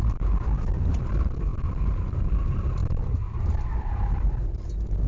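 Rally car driving a stage, heard from inside the cabin: loud, steady engine and road rumble, with the engine note wavering and dipping about three and a half seconds in.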